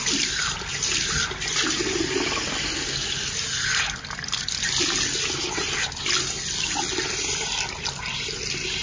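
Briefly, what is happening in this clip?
Water running from a salon shampoo-bowl hand sprayer through wet hair and splashing into the basin, as hands rinse and squeeze the hair.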